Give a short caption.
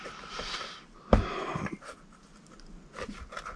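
6Mik Bandit RC buggy tyres on their rims being picked up and squeezed by hand.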